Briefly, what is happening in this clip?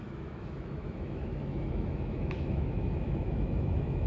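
Sharp AY-H25N-W split room air conditioner's indoor unit running.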